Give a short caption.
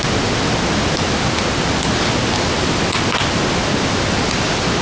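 Pages of a large art book being turned by hand: a few faint crisp paper flicks and clicks.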